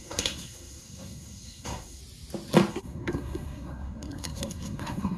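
Small clicks and knocks of a knife and hands working raw chicken on a wooden board, with one sharper knock about two and a half seconds in. After that an outdoor background takes over: a low steady hum and light clicking of twigs and branches as apples are handled.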